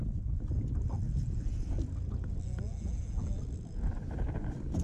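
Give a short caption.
Steady low rumble of wind buffeting the microphone on an open boat.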